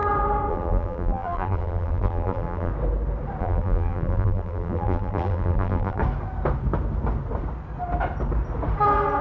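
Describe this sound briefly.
Passenger train running through a rail yard.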